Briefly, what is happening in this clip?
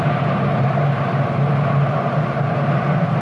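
Several IndyCar race cars running together on an oval, a steady drone of engines.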